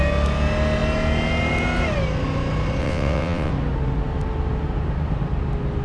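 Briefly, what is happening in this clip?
Supercharged Oldsmobile Cutlass V8 heard from inside the cabin, rolling at low speed.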